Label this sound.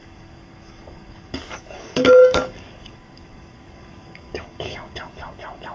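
PVC pipe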